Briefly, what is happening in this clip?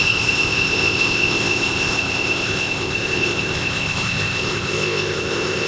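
Cummins QSM11 inline-six diesel engine running on a test stand, with a steady high whine over the engine note.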